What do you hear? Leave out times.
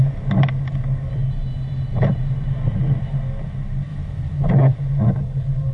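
Car engine and road noise heard from inside the cabin while driving.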